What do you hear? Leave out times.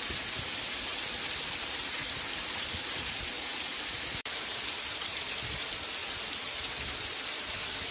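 Waterfall close by.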